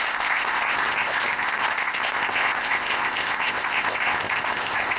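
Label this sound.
applause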